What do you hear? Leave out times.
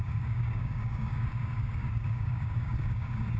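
A vehicle drives at speed, with a steady low rumble of engine, road and wind noise on a camera mounted on the vehicle.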